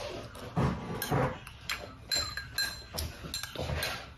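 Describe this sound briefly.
Metal spoon clinking and scraping against a ceramic bowl while eating. Several sharp, briefly ringing clinks come as the spoon scoops rice from the bowl.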